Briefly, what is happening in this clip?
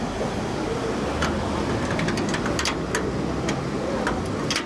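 Sharp clicks of an elevator call button being pressed several times, over a steady low rumble.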